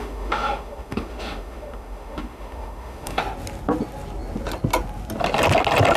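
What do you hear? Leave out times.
A metal ladle scrapes and taps in an iron kadhai.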